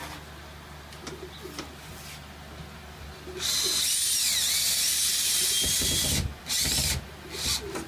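Pigeons cooing softly, then a power drill running for about three seconds, its whine rising and falling in pitch, as screws are driven into the wooden wall to mount the fan. A couple of heavy knocks follow, then a second short burst of the drill.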